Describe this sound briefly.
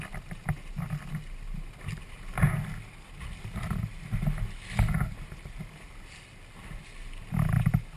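Wind buffeting the microphone in irregular low gusts on a small sailing boat, with water splashing against the hull now and then.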